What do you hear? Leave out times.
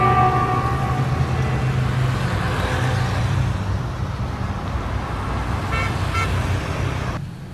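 City traffic noise.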